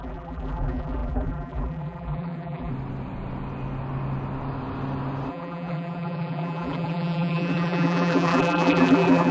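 Street traffic: a motor vehicle's engine running with a steady hum that grows louder toward the end, then cuts off suddenly.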